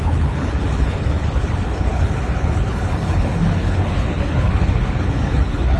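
Low, steady rumble of a small abra boat's motor under way, with the wash of the water and indistinct voices around it.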